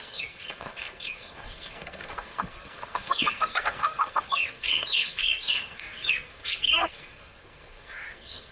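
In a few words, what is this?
chicken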